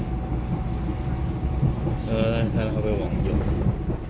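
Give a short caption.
Taiwan Railways EMU700-series electric commuter train heard from inside the car: steady motor hum and wheel rumble with clicks over rail joints as it runs into a station.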